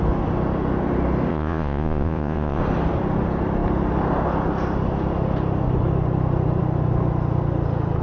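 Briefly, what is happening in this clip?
Honda Wave 125's single-cylinder four-stroke engine running as the motorbike rides through town traffic, with wind and road noise.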